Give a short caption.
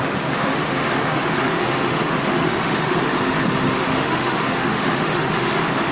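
Steady hum of lifting machinery running as the hull is lowered onto the keel.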